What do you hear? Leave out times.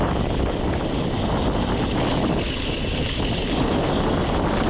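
Mountain bike rolling fast down a dirt trail, with wind buffeting the GoPro's microphone over the tyre noise.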